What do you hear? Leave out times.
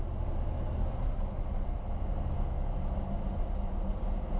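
The 350 cubic inch V8 of a 1947 Chevrolet 3100 pickup running steadily under way, heard from inside the cab along with road noise.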